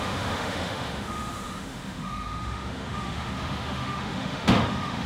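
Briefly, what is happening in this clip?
Dump truck running with its bed tipped up as a load of rock and dirt slides out, a steady rumbling noise.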